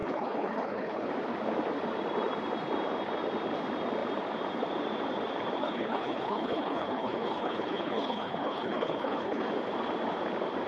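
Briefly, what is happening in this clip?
Small forest river running over a rock slab and spilling into pools close by: a steady, even rush of water.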